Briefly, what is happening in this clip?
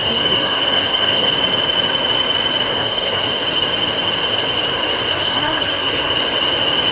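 English Electric Class 40 diesel locomotive standing with its engine running, its turbochargers giving the class's characteristic high, steady whistle over the engine's rumble.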